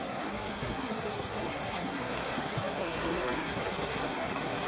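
Steady rush of river water running through a rocky whitewater rapid.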